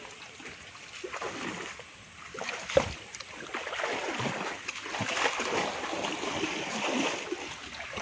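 Water and mud sloshing and splashing in irregular bursts as people wade and grope through a muddy creek bank, with one sharp slap about three seconds in.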